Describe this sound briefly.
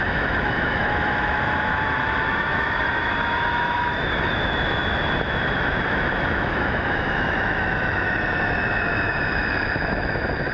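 Honda GL1800 Gold Wing motorcycle riding at road speed, heard from a camera low on the front fairing: steady wind and road noise over the flat-six engine. The engine's pitch slowly rises and falls.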